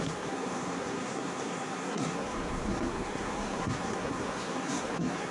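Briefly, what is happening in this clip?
Handling noises from cleaning out a wire-grid guinea pig cage: fleece liners and hay being moved about, with scattered sharp clicks and low knocks, over a steady background hum.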